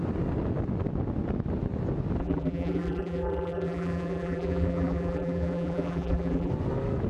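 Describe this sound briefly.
Air-cooled Volkswagen flat-four engine of a dirt-track race buggy running hard at high revs under load, with wind buffeting the microphone.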